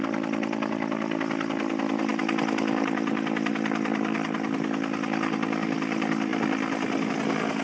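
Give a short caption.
A boat's engine running steadily at an even speed, a constant droning hum.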